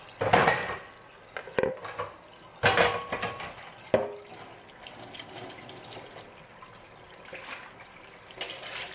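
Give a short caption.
Liquid pouring and dripping from a bowl onto a whole chicken in a metal roasting pan, with scattered sharp knocks and clatters of handling.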